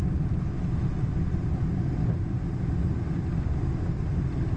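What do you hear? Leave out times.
Steady low rumble of a Boeing 747-400's four turbofan engines and the airflow, heard inside the passenger cabin as the airliner climbs out after take-off.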